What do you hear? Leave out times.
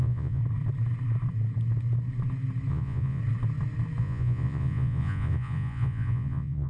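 Mazda Miata's stock 1.6-litre four-cylinder engine running hard at steady high revs while the car is drifted, heard from a camera mounted on the car's body.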